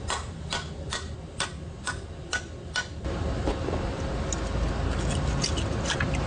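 Hammer knocking a hole in a queen conch shell: eight sharp strikes about two a second. After a break come fainter scattered clicks as a knife blade is worked into the hole to free the conch.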